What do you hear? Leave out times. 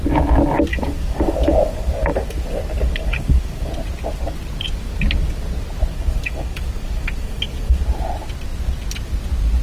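Muffled underwater ambience picked up by a camera in a waterproof housing: a steady low rumble of moving water with scattered faint clicks.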